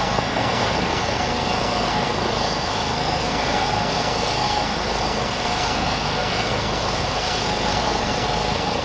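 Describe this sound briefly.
Airbus H135 P3 helicopter with its two Pratt & Whitney PW206B3 turboshaft engines running on the ground, main rotor turning.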